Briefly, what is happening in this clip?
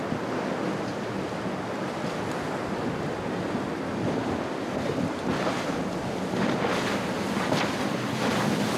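Rough surf and choppy water with wind buffeting the microphone, over a low steady boat-engine hum.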